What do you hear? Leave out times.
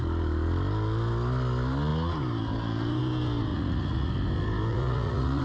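Yamaha TT-R125 dirt bike's four-stroke single-cylinder engine being ridden hard around a dirt track.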